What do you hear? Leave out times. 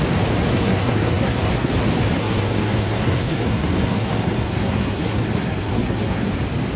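A fast mountain river rushing over boulders in white-water rapids, a steady, dense rush of water.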